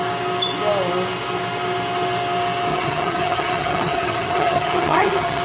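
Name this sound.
stand mixer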